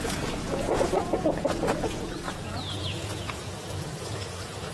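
Domestic chickens clucking: a quick run of about seven short notes about a second in, followed by two short high falling chirps.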